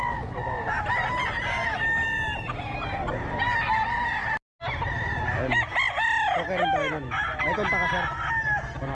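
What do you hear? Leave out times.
Many roosters crowing over one another, with clucking, in a dense overlapping chorus.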